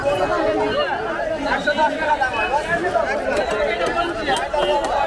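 Many voices chattering at once in a busy market crowd, with no single speaker standing out.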